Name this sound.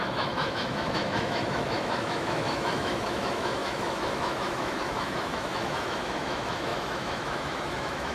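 model train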